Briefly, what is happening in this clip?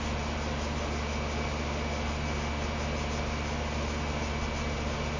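20-year-old Lennox HS Series central air conditioner's outdoor unit running at full cooling load on its original compressor and fan motor. The compressor hums steadily under the rush of the condenser fan, with a thin high whine held throughout.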